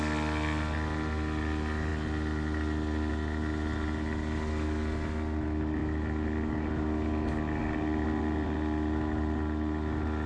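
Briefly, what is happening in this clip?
Outboard motor on a small open boat running steadily at cruising speed, one even engine note throughout.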